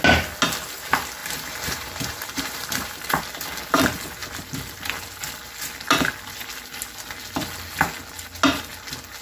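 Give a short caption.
A wooden spatula stirring shrimp and chayote squash in a nonstick frying pan while the sauce sizzles, with repeated knocks and scrapes of the spatula against the pan.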